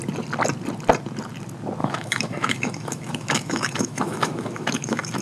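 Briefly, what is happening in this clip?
Close-miked messy eating: wet chewing and lip smacking on saucy pizza crust and fettuccine, a dense run of moist clicks and squelches.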